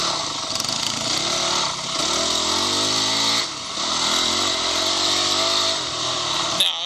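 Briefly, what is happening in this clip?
Dirt bike engine being ridden along a trail, its pitch rising and falling with the throttle.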